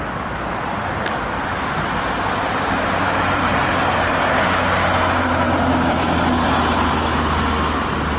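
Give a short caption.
A car driving past on a road.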